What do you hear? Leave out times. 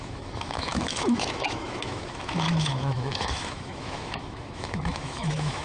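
Weeds being pulled by hand from soft, rain-wet garden soil.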